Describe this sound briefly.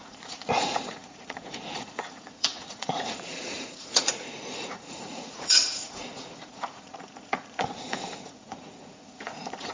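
Gloved hands working white plastic wire-harness connectors for a Samsung dishwasher's waterwall motor, with scattered small clicks and rustles as the plugs are pushed together.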